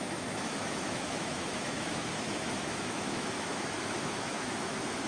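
Waterfall pouring into a river: a steady, even rush of falling water.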